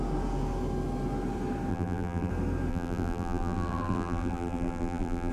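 Steady, low rumbling drone with several held tones above it, a horror-style ambient drone.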